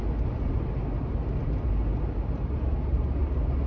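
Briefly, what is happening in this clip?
Steady road and engine rumble heard inside the cabin of a moving car, heaviest in the low end.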